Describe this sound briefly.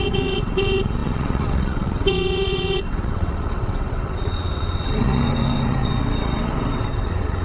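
Bajaj Dominar 400 motorcycle riding along a highway: steady wind and engine noise from the rider's bike.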